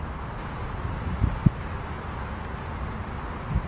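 Wind buffeting a handheld camera's microphone outdoors as a steady low rumble, with one short knock about one and a half seconds in.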